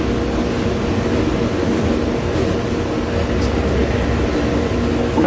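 Maytag Commercial Technology top-load washer spinning its basket during the factory diagnostic cycle: a steady motor hum over a low rumble, growing louder near the end.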